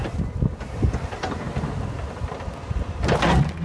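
A Dodge Neon plow car working through wet, heavy snow with its homebuilt blade: an uneven rumble with scattered knocks and clunks. About three seconds in comes a loud, brief crunching scrape, and a sharp clunk follows near the end.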